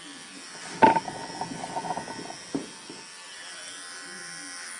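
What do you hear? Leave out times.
Wahl electric hair clipper buzzing steadily as it cuts the short hair up the back of the neck and around the ear in a fade.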